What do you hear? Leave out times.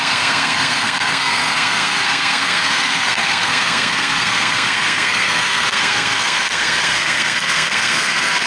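John Deere 6250R tractor's six-cylinder diesel engine working under load as it pulls a seven-furrow reversible plough through stubble.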